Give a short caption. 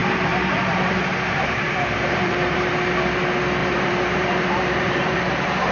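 Fire engine's diesel engine running steadily, with a low pulsing throb and a steady hum.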